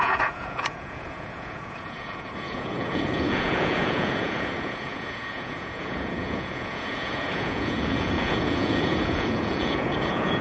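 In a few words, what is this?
wind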